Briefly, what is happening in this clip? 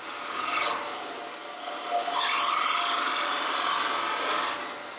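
Wood lathe running while a heavy Simon Hope super scraper cuts the face of a spinning wooden blank.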